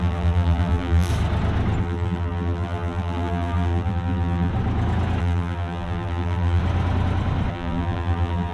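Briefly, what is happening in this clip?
Farm tractor's diesel engine running steadily while it tows a loaded trailer-spreader, with an even low drone.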